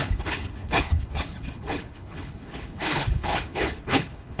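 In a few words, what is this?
construction work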